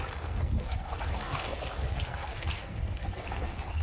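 Small waves lapping and splashing against a rocky lakeshore, over a steady low rumble.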